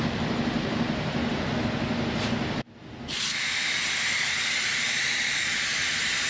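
Shop-air vacuum brake bleeder hissing steadily as it draws brake fluid out through a caliper's bleeder screw. The hiss breaks off abruptly for a moment near the three-second mark, then resumes; in the first part a low hum runs under it.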